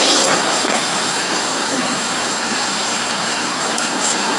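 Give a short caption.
Insects trilling: a steady, high-pitched trill of rapid even pulses. Scattered short clicks and rustles come over it.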